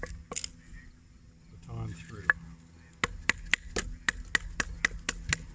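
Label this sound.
batoning wood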